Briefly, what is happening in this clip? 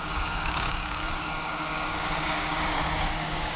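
Large-scale radio-controlled Huey helicopter in flight.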